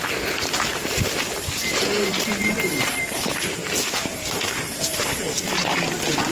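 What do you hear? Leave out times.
Irregular footsteps of a person walking, with faint voices talking in the background.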